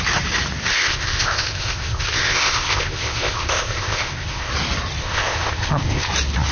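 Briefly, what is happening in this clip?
Dogs playing with a sheep: about half a dozen short yips and barks.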